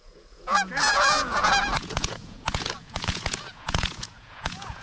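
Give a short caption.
A flock of geese honking.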